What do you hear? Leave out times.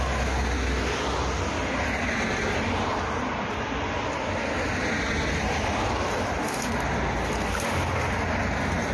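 Road traffic: cars passing one after another, their tyre and engine noise swelling and fading several times over a low rumble.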